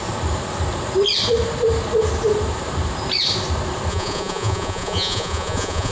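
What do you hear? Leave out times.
Birds and insects calling.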